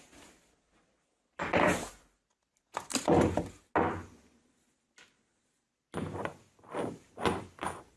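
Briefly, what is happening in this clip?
Steel woodturning chuck (Record Power SC4) and its threaded insert handled on a wooden workbench: four heavy metal thunks as parts are set down on the wood.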